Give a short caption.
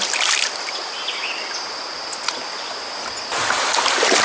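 Kayak on a flowing river: water sloshing.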